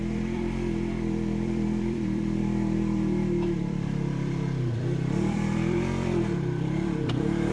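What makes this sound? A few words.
UTV engine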